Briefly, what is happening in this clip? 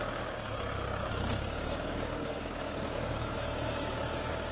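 Deutz-Fahr Agrotron K100 tractor's diesel engine running steadily as it hauls a Kaweco forage wagon onto the silage clamp and unloads chopped maize.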